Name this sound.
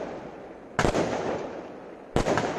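fireworks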